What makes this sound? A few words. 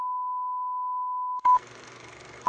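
test tone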